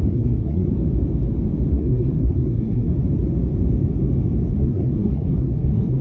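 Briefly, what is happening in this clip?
Jet airliner cabin noise in flight, heard from a window seat: a loud, steady low rumble of engines and rushing air.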